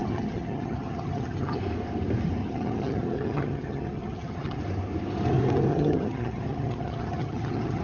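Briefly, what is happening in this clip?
Ambient sound aboard a small boat on open water: a steady low hum with water sloshing against the hull in a few soft swells.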